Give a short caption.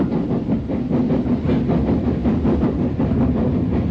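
UTA WT class 2-6-4 tank steam locomotive working hard up a steady climb, heard from its footplate: a fast, even run of exhaust beats and wheels on the rails.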